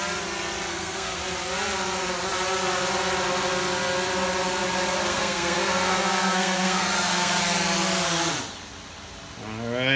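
DJI Phantom 4 quadcopter's motors and propellers buzzing steadily, wavering a little in pitch as it comes down, then cutting off suddenly near the end as the motors shut down after landing.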